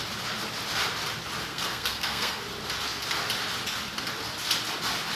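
Long-tailed macaque biting and chewing a ripe tomato: irregular wet clicks and smacks over a steady outdoor hiss.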